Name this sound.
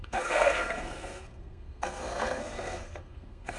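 plastic cup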